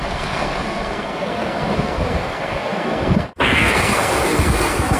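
Sea waves washing over shoreline rocks, with wind buffeting the microphone. The sound drops out for an instant about three and a half seconds in and comes back a little louder.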